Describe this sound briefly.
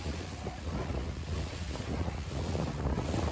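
Wind buffeting the microphone and water rushing past the hull of a speedboat under way: a loud, steady rush with a heavy low rumble.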